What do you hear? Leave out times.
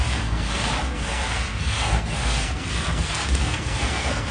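Felt whiteboard eraser wiping marker writing off a whiteboard.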